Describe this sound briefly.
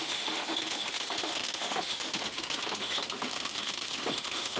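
Hail pelting the roof and windscreen of a vehicle, heard from inside the cab: a loud, steady clatter of countless small impacts.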